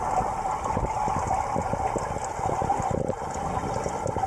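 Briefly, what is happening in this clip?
Water rushing and gurgling in a large aquarium, a steady churning noise broken by frequent small knocks and bumps.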